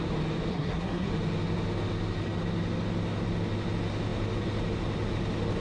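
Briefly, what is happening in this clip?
Diesel railcar engine working under power as the train pulls away, heard from inside the passenger cabin.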